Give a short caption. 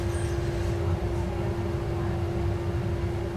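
KiHa 11 diesel railcar heard from the driver's cab as it rolls slowly into a station and stops.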